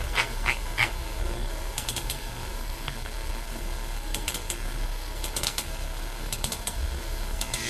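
Computer mouse clicking in small clusters, several clicks coming in quick pairs like double-clicks, over a steady low hum.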